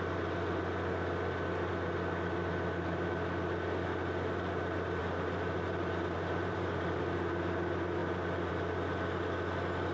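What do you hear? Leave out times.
Diesel freight locomotive engine running steadily close by, a constant deep drone with a steady high whine above it and no change in pitch.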